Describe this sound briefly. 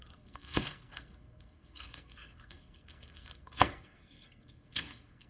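Kitchen knife cutting a Korean green onion (daepa) on a wooden cutting board.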